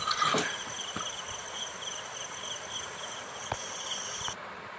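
Crickets chirring steadily with a fast pulsing trill, cutting off suddenly near the end. A short clatter of handling about half a second in and a single sharp click a little after three and a half seconds.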